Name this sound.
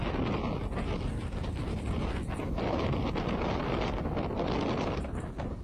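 skiing wind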